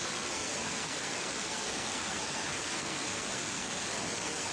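Large mountain waterfall, the Jang (Nuranang) Falls, giving a loud, steady rush of falling water.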